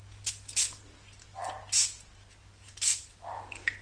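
Pump-spray bottle of Dylusions Shimmer Spray spritzing ink mist onto paper in about four short, separate hisses.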